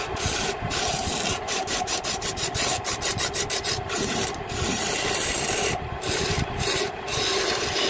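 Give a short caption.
A hand-held chisel cutting a wood blank spinning on a homemade wood lathe: a rasping scrape of the tool on the turning wood, broken by many short gaps as the tool lifts off, over the steady hum of the lathe.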